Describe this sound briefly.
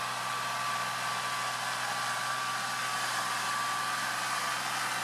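Kubota compact diesel tractor pulling a subsoiler shank through soft, wet ground, its engine running steadily under load.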